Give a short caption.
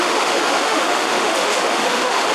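Steady rushing of wind and sea on the deck of a ship under way.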